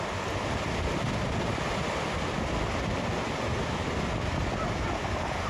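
Small ocean waves breaking, a steady rush of surf, with wind buffeting the microphone.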